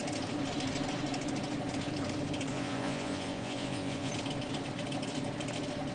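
Engines of classic American cars idling, a steady rumble with a fast, even pulse.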